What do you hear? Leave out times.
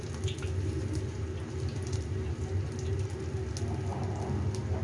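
Battered tempe deep-frying in hot oil in a wok, a steady sizzle scattered with sharp crackles and pops of spattering oil, over a steady low hum.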